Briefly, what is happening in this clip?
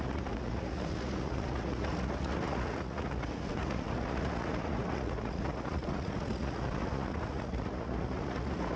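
Heavy wind noise on a camera microphone at riding speed, over the steady running of a small single-cylinder pit bike engine.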